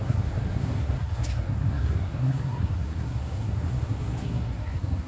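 Passenger train rolling away along the track: a steady low rumble.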